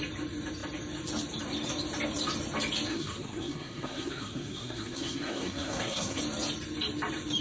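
Kitchen faucet running water over peeled hard-boiled eggs in the sink, rinsing off the last bits of shell: a steady, fairly quiet splashing with a few light clicks.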